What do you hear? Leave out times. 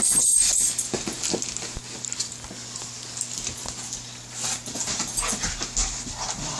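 Two dogs, a Doberman and a pit bull, playing rough.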